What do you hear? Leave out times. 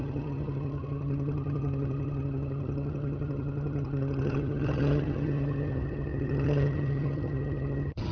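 A steady engine-like running sound with a whine that slowly rises in pitch and a few thumps.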